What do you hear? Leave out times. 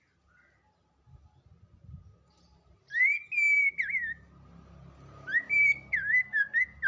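White-rumped shama (murai batu) singing.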